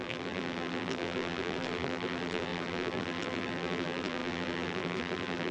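Mountain stream rushing steadily over rocks, with a few faint high ticks about once a second.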